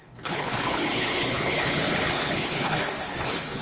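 Countertop food processor motor running while it shreds red cabbage. It starts about half a second in, runs steadily, and cuts off just before the end.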